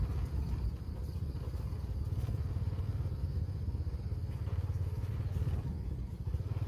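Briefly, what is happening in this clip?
Small motorbike engine running with a steady, low drone as it is ridden at low speed along a rough dirt lane.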